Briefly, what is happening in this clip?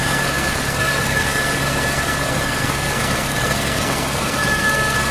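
Helicopter cabin noise in flight.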